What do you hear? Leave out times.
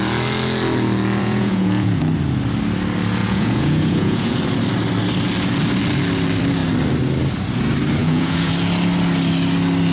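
Engines of rear-wheel-drive race cars running hard on an ice track.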